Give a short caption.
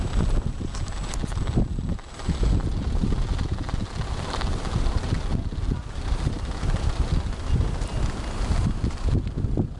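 Strong wind buffeting the microphone in gusts, a rough, uneven rumbling rush.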